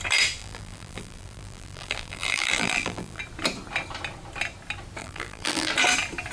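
Metal hand tools clinking: a wrench working on rusted exhaust header nuts and tools handled on the metal lift table. A few separate sharp clinks, the loudest of them near the end.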